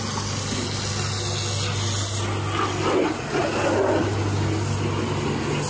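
A steady low hum with a constant hiss over it, and faint voices in the middle.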